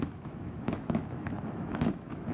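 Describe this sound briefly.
Many fireworks going off at once: a dense, unbroken run of overlapping bangs and crackles.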